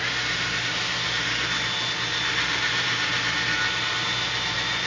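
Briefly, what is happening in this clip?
Cordless drill-driver starting up and running steadily, spinning a rusty fan shaft while dry wet-and-dry sandpaper is held against it to scour off the rust: a steady motor whine over a scratchy sanding hiss.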